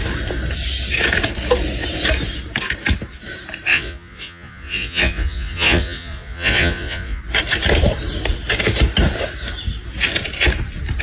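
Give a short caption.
Hoof knife paring the sole of a horse's hoof: short, irregular scraping cuts, separated by brief pauses.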